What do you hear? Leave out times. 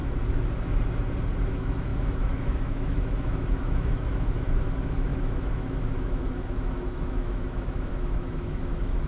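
Steady road and tyre noise with a low engine hum inside a car cabin cruising at about 100 km/h, picked up by a dashcam microphone. The drone holds even throughout, with no sudden sounds.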